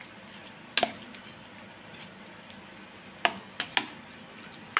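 Spoon knocking against a bowl while stirring grated cucumber into yogurt: a handful of sharp clicks, one about a second in, three close together a little past three seconds, and another near the end.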